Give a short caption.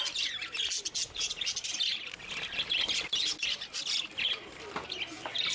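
Budgerigars chattering and squawking nonstop while two of them fight.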